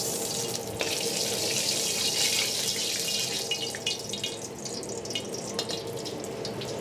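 Cooking oil hissing and crackling as it heats in a stainless steel wok over a high gas flame. The hiss starts as soon as the oil goes in and eases a little over the last few seconds.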